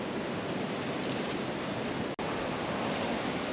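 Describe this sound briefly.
Steady wash of ocean surf, with wind blowing on the microphone.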